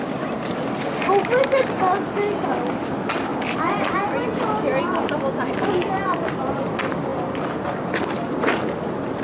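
Indistinct chatter of several people talking at a distance, over a steady background rush, with a few sharp clicks or footsteps on the paved path.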